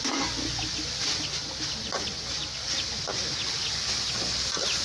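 Metal spatula scraping and knocking against a steel wok as greens and meat are stir-fried, over a steady sizzle. The loudest scrape comes just after the start, with a few sharper knocks spread through the rest.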